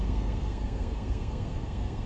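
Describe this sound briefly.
Steady low rumble of a van's engine heard inside the cabin.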